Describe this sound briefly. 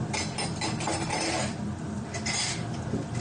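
Metal cutlery and dishes clattering.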